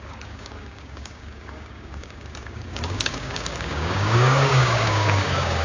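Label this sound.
SUV engine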